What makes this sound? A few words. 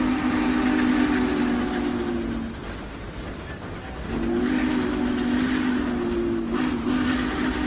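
steam whistle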